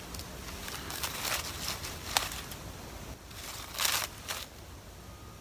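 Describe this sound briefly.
A few short rustling, crackling noises.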